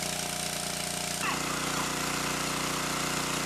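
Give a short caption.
Small engine-driven water pump running steadily as it pumps water out of a stream pool through its hose.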